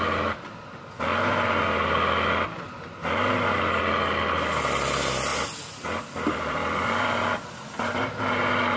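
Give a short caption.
Tatra 6x6 trial truck's air-cooled diesel engine working hard under load, its pitch rising and falling as the throttle is worked, with the level dipping sharply many times.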